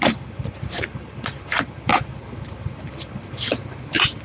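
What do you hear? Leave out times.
A stack of baseball cards being thumbed through by hand, one card after another, each giving a short crisp click.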